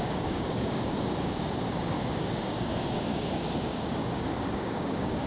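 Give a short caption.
Water rushing steadily over a concrete dam spillway into the river below.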